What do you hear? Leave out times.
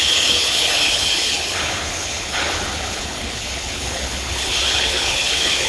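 Steady machine noise with a high whine over a low hum.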